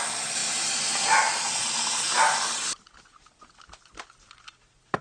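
A refrigerator door dispenser dropping ice into a glass mason jar, a steady rush with a couple of louder clatters, which stops abruptly about two and a half seconds in. Faint clicks and knocks of the jar being handled follow.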